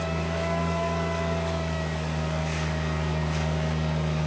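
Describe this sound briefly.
Steady drone of a small farm loader's engine running at a constant speed as the loader pushes a scraper blade through manure slurry, with small shifts in pitch now and then.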